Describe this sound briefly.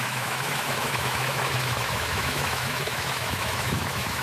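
Water pouring in sheets over low stone weir ledges into a foaming pool: a steady, loud rushing.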